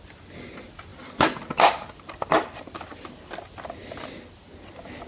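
Metal Blu-ray steelbook case being handled: three sharp clacks within about a second, then faint handling and rustling noise.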